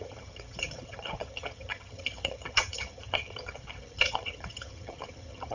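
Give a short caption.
Close-miked mukbang eating of thick, cheese-coated spicy instant noodles: slurping and wet chewing with irregular sharp mouth clicks and smacks.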